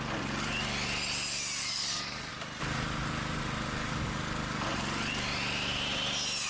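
Electric mitre saw running and cutting through timber, its blade pitch sagging under load during the cuts. The motor eases off briefly about two and a half seconds in, then runs again and stops just before the end.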